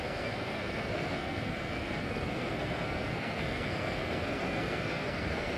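The Main Falls of Victoria Falls: a steady, loud rush of heavy water pouring over the lip and crashing into the gorge.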